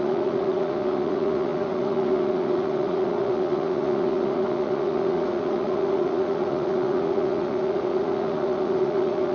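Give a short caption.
EF81 electric locomotive standing with its auxiliary machinery running.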